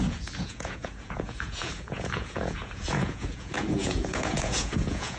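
Miniature dachshund puppy scrabbling and digging at a plush dog bed: scattered scratching and rustling with short clicks and a few soft thumps.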